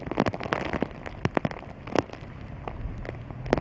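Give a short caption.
Heavy typhoon rain falling steadily, with frequent irregular sharp drop hits.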